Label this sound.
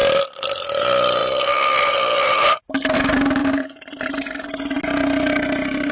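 belch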